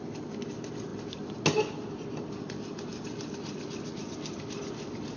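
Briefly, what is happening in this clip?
Small hard parts and screws being handled during assembly.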